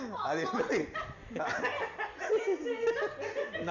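People laughing and chuckling, mixed with talk.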